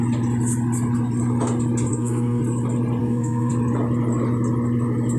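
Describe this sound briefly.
A steady low electrical hum runs throughout.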